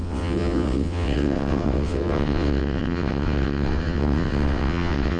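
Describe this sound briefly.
Kawasaki 650SX two-stroke twin engine of a stand-up jet ski running hard, its pitch rising and falling again and again.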